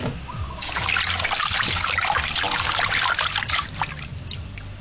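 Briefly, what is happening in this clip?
Water splashing and sloshing in a metal basin as hands wash raw octopuses, squeezing and rubbing them under the water.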